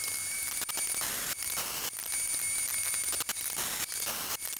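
Electric arc welding on steel: a steady hiss broken by many irregular sharp clicks, with spatter sparks showering down.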